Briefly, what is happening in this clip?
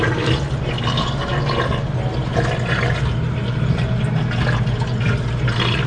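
Water running and splashing in aquarium tanks over a steady low pump hum.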